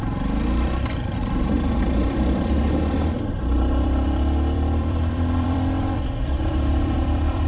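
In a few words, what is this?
motorcycle engine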